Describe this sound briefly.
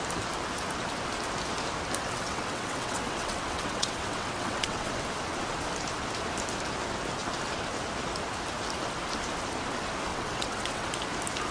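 Steady rain, an even hiss with many small drop ticks scattered through it.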